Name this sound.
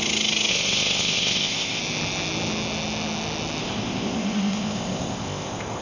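cicada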